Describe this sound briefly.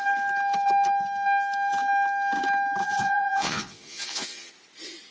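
1992 Toyota Camry's dashboard warning chime sounding continuously with a slight pulse.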